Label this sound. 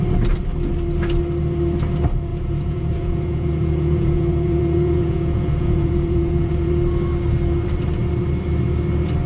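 excavator engine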